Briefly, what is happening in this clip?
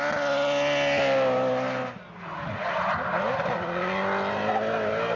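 BMW drift car's engine held at high revs through a smoky drift, its note wavering, with the tyres screeching.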